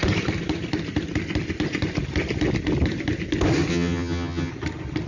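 Aerial fireworks going off in quick succession: many sharp bangs and crackles over a steady low rumble, with one brief rush of noise about three seconds in.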